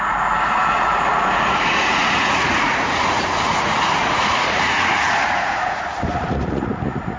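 InterCity 125 High Speed Train with Class 43 power cars passing at speed: a rush of wheel and air noise builds quickly, stays loud for several seconds as the coaches go by, then fades, with a burst of low rumbling near the end.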